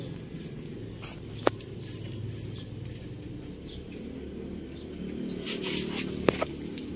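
A low steady rumble, with two sharp clicks, one about a second in and one near the end, and faint scattered high chirps.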